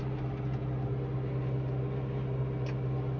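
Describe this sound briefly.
Massey Ferguson 5445 tractor's four-cylinder diesel engine running steadily with a deep, even drone.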